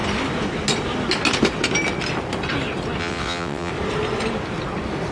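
Clinks and scrapes of ceramic roof tiles being handled and set into mortar, with a quick cluster of sharp clicks between about a half and one and a half seconds in.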